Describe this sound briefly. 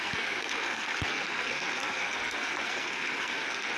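Steady, loud rushing noise like rain or running water.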